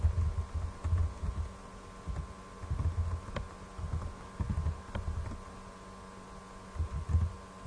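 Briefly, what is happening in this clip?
Computer keyboard typing, picked up as dull low thumps in irregular bursts, over a steady electrical hum.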